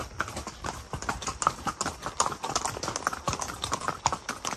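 Several horses' hooves clip-clopping at a walk on a dirt and cobblestone lane, a run of uneven, overlapping hoof clicks.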